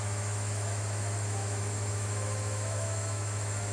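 Steady low hum with an airy whir from a propeller exhibit's drive spinning the rotor fast on its vertical shaft, holding constant without change.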